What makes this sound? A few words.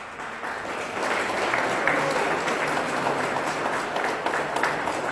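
applause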